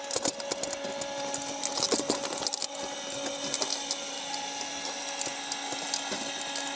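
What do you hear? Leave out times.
Underwater sound with a steady machine-like hum and whine.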